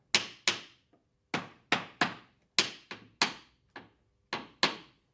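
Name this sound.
wood knocking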